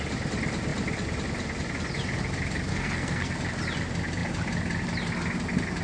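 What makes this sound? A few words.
car engine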